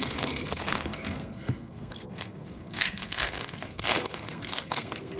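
Trading card pack wrappers crinkling and cards being handled as basketball card packs are opened: irregular bursts of crinkling, fainter for a second or so in the middle.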